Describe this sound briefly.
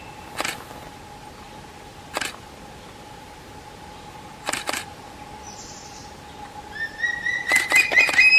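Juvenile crested hawk-eagle calling.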